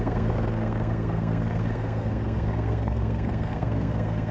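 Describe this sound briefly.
Helicopter flying low overhead.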